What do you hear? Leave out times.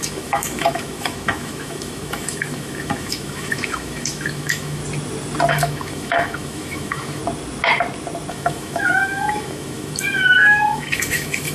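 Eating by hand: fingers squishing and mixing milk-soaked rice in a steel plate.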